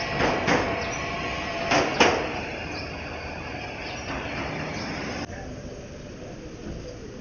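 Tram wheels clacking over rail joints in two pairs of knocks, near the start and about two seconds in, over a fading rolling rumble. About two-thirds of the way through, the sound drops abruptly to a quieter, even background.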